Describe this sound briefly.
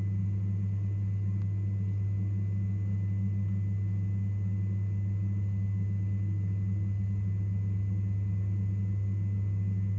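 Nest Heat Link heating receiver giving off a steady low electrical hum with a thin high whine above it, the sound of the failing, non-working unit.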